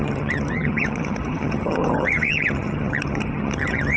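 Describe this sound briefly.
Canada goose goslings peeping, a steady stream of short, high, arching chirps.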